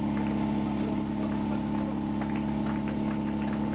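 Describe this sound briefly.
A portable fire pump's engine idling steadily, close by, with faint short ticks over it.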